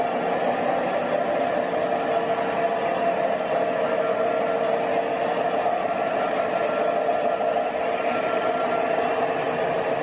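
O gauge three-rail model freight train rolling past: the metal wheels of its double-stack container cars running on the rails in a steady rumble.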